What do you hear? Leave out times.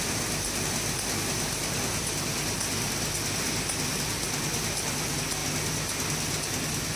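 Vibratory bowl feeders running.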